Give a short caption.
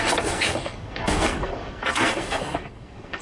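Footsteps on packed snow and the rustle of the ice shelter's fabric walls as a person steps into a pop-up ice fishing shelter: a run of irregular crunches and scuffs.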